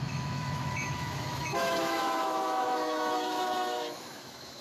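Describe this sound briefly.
Union Pacific diesel freight locomotive passing close by: the engine's low rumble.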